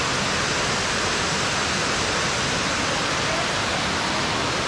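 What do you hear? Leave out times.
Creek water rushing over rocky rapids, a steady, even rush of white water.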